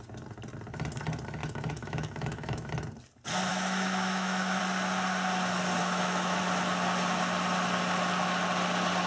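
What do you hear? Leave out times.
Handheld stick blender whirring in a saucepan of soap batter, blending lye solution into oils to bring cold process soap to trace. It runs in two bursts.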